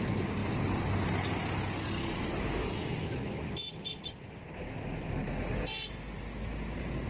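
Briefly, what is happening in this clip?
Street traffic.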